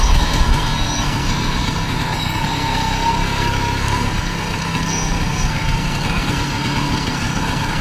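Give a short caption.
1988 MZ ETZ 250's single-cylinder two-stroke engine running at low speed, heard from on the bike.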